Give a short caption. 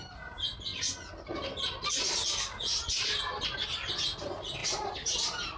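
Green ring-necked parakeet chicks squawking over and over in short, harsh, high-pitched bursts: the begging calls of hungry chicks waiting to be hand-fed.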